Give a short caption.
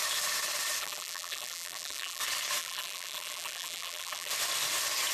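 Yogurt-marinated chicken pieces sizzling and crackling in hot oil in a kadhai.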